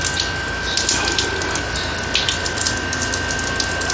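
Water poured from a bottle over the plastic control panel of a Bestway portable hot tub pump, running steadily off the housing with scattered drips and spatters as it leaks out around the button switches.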